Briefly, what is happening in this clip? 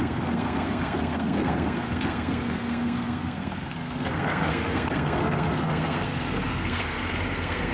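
Diesel engine of a Hyundai HX200SL crawler excavator running hard as it digs limestone and swings, with a few sharp knocks of rock and bucket, and a dump truck's engine running alongside.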